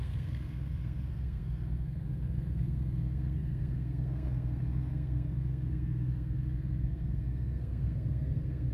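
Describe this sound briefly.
Engines of classic American cars rumbling at low speed as they drive past one after another.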